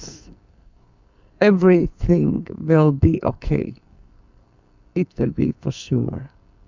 Sound effects > Human sounds and actions
Everything will be okay
for free use.
vocal, english, speak, okay, voice, text, talk, woman, everything, female, girl